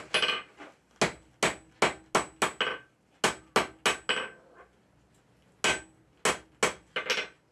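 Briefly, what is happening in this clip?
Blacksmith's hand hammer striking hot iron bars on an anvil, setting and working a forge weld.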